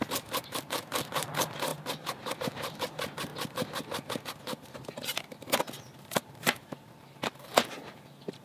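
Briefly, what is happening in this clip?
Hand peeler shaving the green skin off a fresh bamboo shoot.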